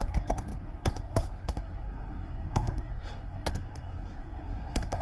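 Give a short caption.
Typing on a computer keyboard: quiet, irregular key clicks.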